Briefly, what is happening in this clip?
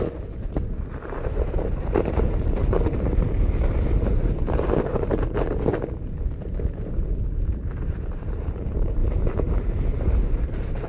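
Fat bike riding over frozen snow and dirt trail: a steady low rumble of wind on the camera microphone, with the crunch and rattle of the fat tyres and bike over rough ground.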